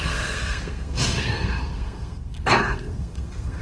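A person's breathy sigh into a close handheld microphone about a second in, over a faint hush, followed by the single spoken word "Man" near the end.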